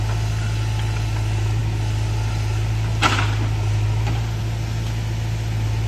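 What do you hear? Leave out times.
Diesel engine of a JCB 3DX backhoe loader running steadily under digging load, with a tractor's diesel engine idling alongside, and a few sharp metallic knocks as the bucket works the soil.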